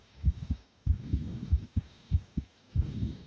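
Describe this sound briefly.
A person's heartbeat after exertion (over 50 jumping jacks), beating hard and fast as an even run of low thumps.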